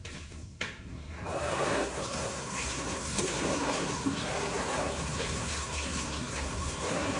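Kitchen tap running water into a sink, starting about one and a half seconds in and stopping suddenly near the end, with a short knock just before it starts.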